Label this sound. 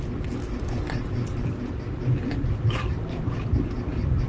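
chewing food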